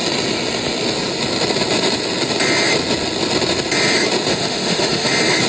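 Weather radio speaker hissing with reception static, then three short data bursts about 1.4 seconds apart: the EAS end-of-message code that closes a NOAA Weather Radio severe thunderstorm warning.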